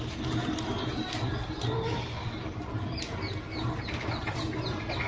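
A small flock of caged budgerigars chirping and chattering faintly, with a quick run of short chirps in the middle and a few sharp clicks, over a low steady hum.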